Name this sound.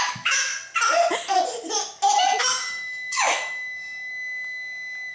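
baby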